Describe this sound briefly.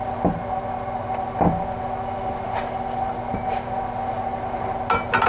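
Exhaust wrap being wound by gloved hands around a steel motorcycle header pipe on a wooden bench: soft rubbing, with scattered knocks and clicks as the pipe shifts against the wood. Under it runs a steady background hum.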